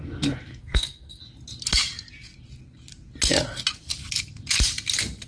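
Steel pipe wrenches clicking and clinking as they are handled and set down: a handful of sharp metallic knocks, each about a second or more apart.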